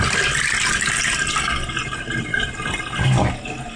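Water splashing in a stainless-steel kitchen sink as a hand scrubs dishes with a sponge in the washing-up water, fading out after about two and a half seconds.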